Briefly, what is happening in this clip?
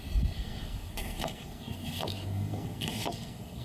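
A Fallkniven Erna SK18 kitchen knife slicing a tomato thin, its edge tapping through onto a plastic cutting board with each slice: about five sharp taps at uneven intervals.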